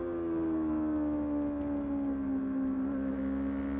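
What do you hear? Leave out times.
300-class racing motorcycle engine at speed, its revs repeatedly climbing and dropping, with sudden dips and steps in pitch as it slows for corners and changes gear.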